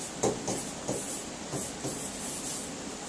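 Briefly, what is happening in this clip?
Stylus pen writing on an interactive touchscreen board: faint scratches and taps of the pen tip on the screen as letters are written.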